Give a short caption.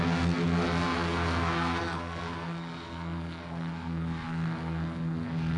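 Propeller-driven piston engines of a B-29 Superfortress bomber droning steadily.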